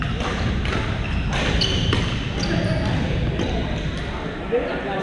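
Badminton rackets striking shuttlecocks in a large echoing gym: sharp cracks at irregular intervals from several courts, the loudest just before the end, with a few short shoe squeaks on the court floor.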